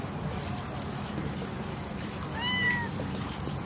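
A black-and-white cat gives one short meow about two and a half seconds in; the pitch rises slightly and then falls. A faint steady hiss runs underneath.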